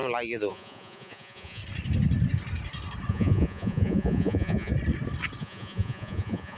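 Wind buffeting a phone microphone in uneven gusts, a low rumble over a faint steady hum.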